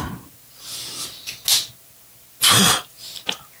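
Mostly near silence, broken by a brief click about one and a half seconds in and a short breathy exhale from a person close to the microphone near the three-second mark; a voice starts right at the end.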